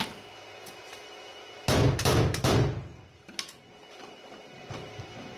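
Cordless impact driver hammering in three short loud bursts over about a second, driving a self-tapping screw into the sheet steel of a wood stove to pull its separated seam tight. A few light metallic clicks come before and after.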